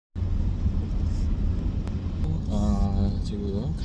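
Steady low rumble of road and wind noise from a car on the move, starting just after a brief silence. A voice comes in near the end.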